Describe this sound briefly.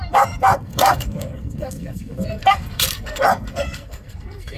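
A dog barking in short, sharp barks.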